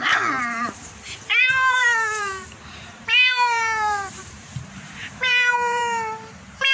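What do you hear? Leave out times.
A calico cat meowing over and over, about a dozen drawn-out meows that each fall in pitch.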